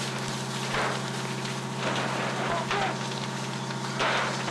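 Burning wooden garage crackling and popping, with hose water spraying into it, over a steady low engine hum. The noise surges louder about a second in, just after two seconds and about four seconds in.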